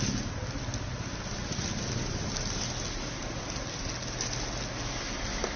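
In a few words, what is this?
plastic bag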